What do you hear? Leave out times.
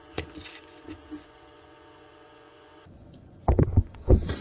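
Soldering-bench handling: a faint steady hum with a few light ticks.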